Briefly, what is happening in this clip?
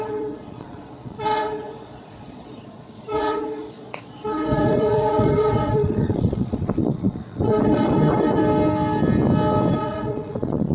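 Train horn sounding about five multi-tone blasts, the first three short and the last two longer, with the rolling noise of the passing passenger train under the later ones.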